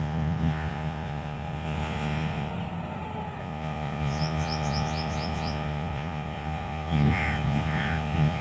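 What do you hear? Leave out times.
Pakistan Railways GMCU-15 diesel locomotive engine running steadily with a low drone.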